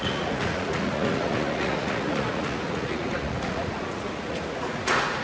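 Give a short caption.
Squash rally.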